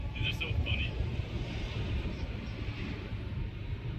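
Beach ambience: a steady low rumble on the phone's microphone, with a few short high chirps about half a second to a second in.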